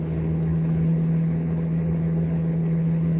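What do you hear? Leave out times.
Inside a Class 170 Turbostar diesel multiple unit: the underfloor diesel engine idles as a steady low rumble.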